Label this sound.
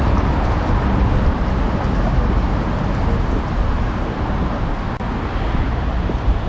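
wind noise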